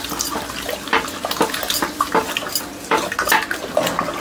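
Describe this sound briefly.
Hand masher churning soft cooked dal and tomatoes in a pressure cooker pot: irregular wet squelching with sharp knocks of the masher against the pot.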